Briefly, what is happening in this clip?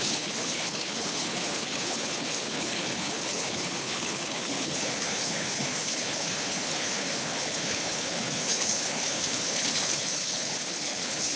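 Whole frogs sizzling on a fire-heated flat stone: a steady hiss of cooking, changing tone suddenly a few times.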